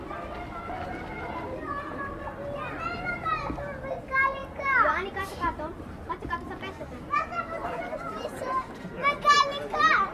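Crowd of people talking at once, with children's high voices calling out over the chatter several times in the second half.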